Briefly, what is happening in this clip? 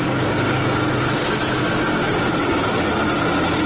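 Gas wok burner running with a steady roar under the wok, with an egg frying in hot oil in the wok.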